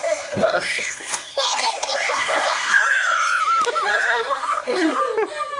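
A toddler laughing hard in repeated belly laughs, with a high wavering squeal about halfway through.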